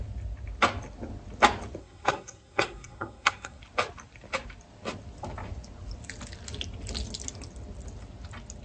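Eating from a tamago tofu and mushroom rice bowl with a wooden spoon: about a dozen soft, irregular clicks over a few seconds, from the spoon against the ceramic bowl and from wet eating sounds, then faint room noise.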